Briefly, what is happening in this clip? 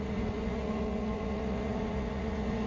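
A Suzuki GSX-R600's inline-four engine running at steady revs through a turn, its note holding level throughout, with wind noise underneath.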